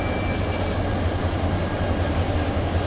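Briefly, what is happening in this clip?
Transnet Class 35-600 diesel-electric locomotives of General Motors EMD design running light at low speed, with a steady low engine drone as they draw closer.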